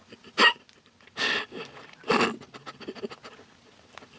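A person's short, breathy puffs of breath, three loud ones close together in the first two and a half seconds, then quieter.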